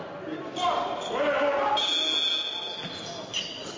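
Live basketball game in a large, echoing gym: a ball bouncing on the hardwood court amid players' and spectators' voices, with a steady high squeal lasting about a second halfway through.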